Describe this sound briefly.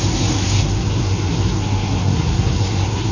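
Gravity-feed paint spray gun hissing as it sprays paint onto a car body, over a steady low hum from the air compressor.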